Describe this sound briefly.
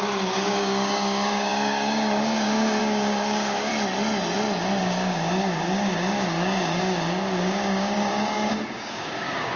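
Diesel pickup trucks at full throttle pulling a weight-transfer sled.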